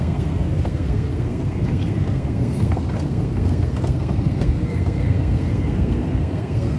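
A chicken pecking at a small feed cup, making scattered light taps over a steady low rumble.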